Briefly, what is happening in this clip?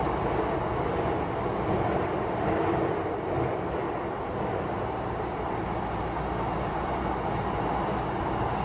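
Steady running noise of a Sotetsu 20000 series electric train heard from inside the passenger car: wheels on rail and body rumble at an even speed.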